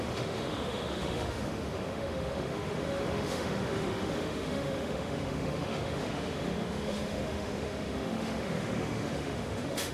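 Steady rumble of street traffic, with a short sharp click about ten seconds in.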